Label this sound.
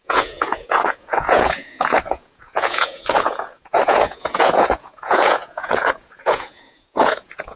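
footsteps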